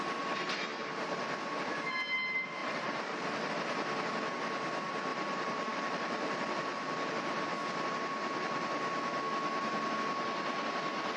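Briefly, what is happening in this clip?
Gas burner and combustion-air blower of a ladle preheating station running: a steady rushing noise with a constant high whine.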